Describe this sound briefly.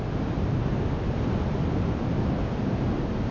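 Swollen mountain creek rushing through whitewater rapids below a waterfall.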